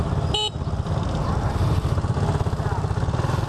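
Small motorcycle engine running at low speed in stop-and-go traffic, a steady low throbbing putter. About half a second in, a vehicle horn gives one short beep.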